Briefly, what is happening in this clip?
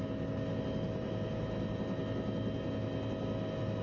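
UH-1 Huey helicopter running steadily, its turboshaft engine and drive giving several steady whining tones over a constant noise, with no change in pitch.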